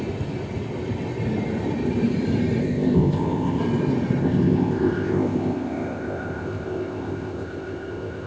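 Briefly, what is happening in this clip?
Indian Railways LHB passenger train running past at speed: a steady rush of wheels and coaches.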